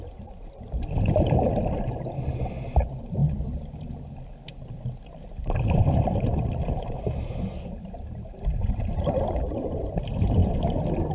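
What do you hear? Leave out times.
Scuba diver breathing through a regulator underwater.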